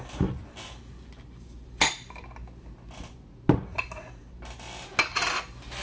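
Metal screw lid being twisted and worked off a glass jar of pickle chips: scraping and rubbing of lid on glass, with two sharp clicks a couple of seconds apart and more scraping toward the end.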